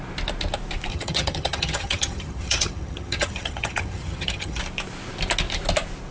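Typing on a computer keyboard: a quick, irregular run of faint key clicks.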